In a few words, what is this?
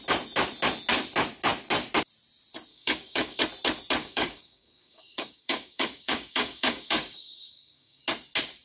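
hammer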